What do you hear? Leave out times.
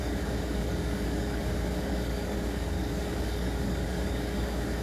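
A machine running steadily: a low hum under an even rushing noise, with a constant mid-pitched tone.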